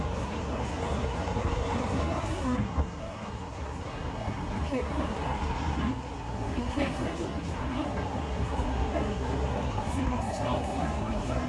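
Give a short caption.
Running noise heard inside a Hamburg S-Bahn class 472 electric train under way: a steady low rumble of wheels on track.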